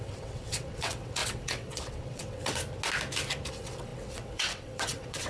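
Tarot cards being shuffled and handled, making an irregular string of soft clicks and snaps, with one sharper snap a little past the middle.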